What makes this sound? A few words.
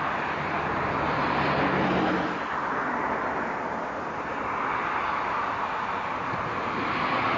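steam locomotive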